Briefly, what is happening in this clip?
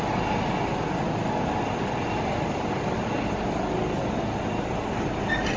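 Helicopter coming in to land out of sight: steady rotor and engine noise, slowly growing fainter as it descends.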